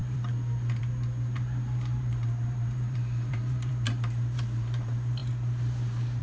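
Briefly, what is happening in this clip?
Small clicks and ticks of a screwdriver backing out small screws from a circuit board.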